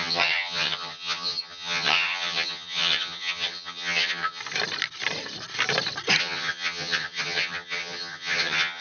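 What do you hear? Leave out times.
Pump drill with a heavy disc flywheel spinning a wooden spindle into a wooden board: a rough grinding and squeaking of wood on wood that swells and fades in a steady rhythm with each pump stroke.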